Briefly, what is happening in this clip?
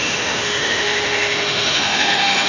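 Brushless 2212 2200kv electric motor and 6x4.5 propeller of a radio-controlled electric glider running in flight.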